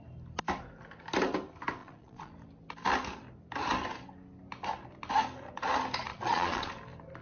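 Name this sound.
RC car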